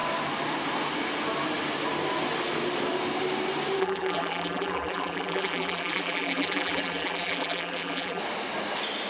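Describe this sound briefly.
Tokyo Metro Ginza Line 01 series subway train pulling out of the station and accelerating away: steady wheel-on-rail running noise with motor tones that rise in pitch as it gathers speed, echoing in the underground platform.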